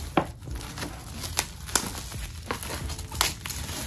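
Clear plastic shrink-wrap crinkling as it is peeled off a screen-protector pack and crumpled in the hand, with irregular sharp crackles.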